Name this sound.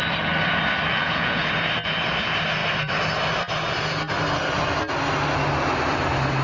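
jet airliner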